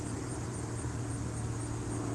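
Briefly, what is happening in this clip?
Outdoor ambience.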